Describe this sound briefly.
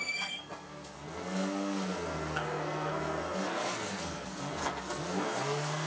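Race car engine running hard at high revs.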